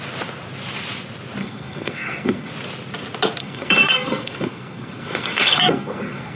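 Footsteps on grass, then a steel pry bar clanking and scraping against the sawmill's steel carriage track twice, about three and a half and five and a half seconds in, each with a short metallic ring, as the track is levered over into alignment.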